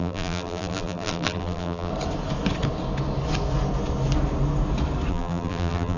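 Lift car travelling down between floors: a steady low hum with scattered light clicks and rustles.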